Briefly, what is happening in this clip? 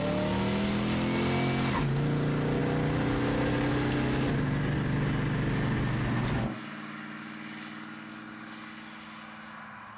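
1968 Dodge Dart GTS's 340 V8 cruising with a steady drone heard inside the cabin. After a cut, the same car is heard accelerating hard, its pitch rising and breaking several times as the automatic shifts up firmly.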